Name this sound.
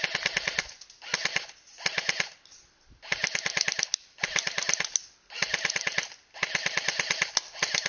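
airsoft gun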